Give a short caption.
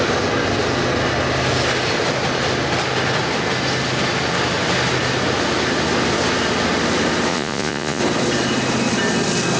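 BNSF diesel locomotives leading an intermodal train approach and pass at speed: a steady engine drone that grows louder, with the wheels clattering and banging over the rail crossing diamond.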